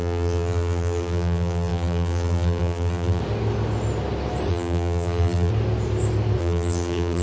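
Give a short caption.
Light wind buffeting the camera's microphones as an uneven low rumble, over a steady low hum.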